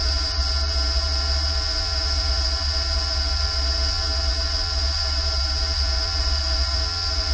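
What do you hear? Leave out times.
Steady electrical buzz: a heavy low mains-type hum under a piercing high whine and many fixed tones, with no speech coming through. It is a recording fault or interference on the sound track.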